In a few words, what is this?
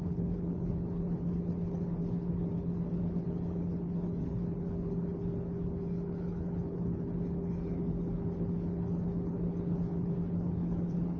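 jet airliner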